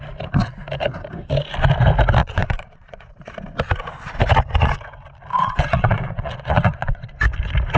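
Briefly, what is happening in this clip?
Underwater sound picked up by a GoPro in its housing as a free diver swims and handles a speargun: irregular muffled rumbling and thumping of moving water, with scattered sharp clicks and knocks.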